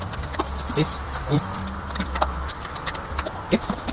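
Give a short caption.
A knife scraping and cutting at a rohu on a wooden cutting board, heard as scattered short scrapes and clicks over a steady low hum.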